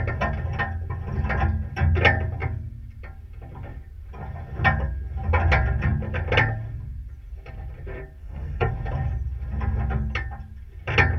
Juodkrante, Lithuania, rusty wire
Rusty barbed wire found at abandoned buildings. Contact microphones